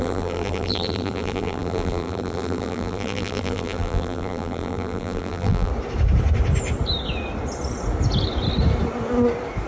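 Honeybees buzzing around an open hive with a steady hum. From about five and a half seconds in, irregular low thumps and rumbles are louder than the buzz.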